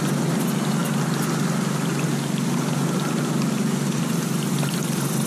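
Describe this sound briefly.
Lake water lapping steadily at the shore, a continuous trickling wash.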